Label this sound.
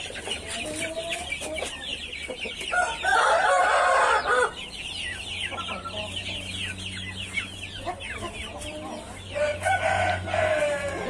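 rooster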